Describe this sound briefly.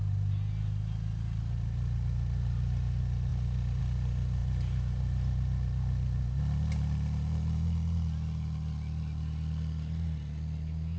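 Ferrari 458 Speciale's V8 idling with a steady low note.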